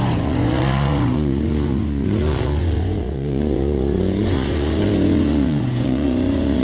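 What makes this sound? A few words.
UTV engine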